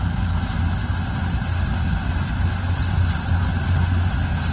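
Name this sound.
combine harvester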